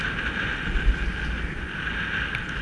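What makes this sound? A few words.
skis on snow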